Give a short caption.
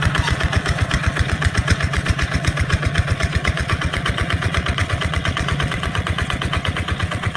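Two-wheel walking tractor's single-cylinder diesel engine running steadily under plough load, with an even rapid beat, growing gradually fainter as it moves away.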